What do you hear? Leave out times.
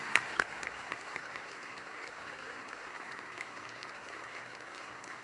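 Audience applauding.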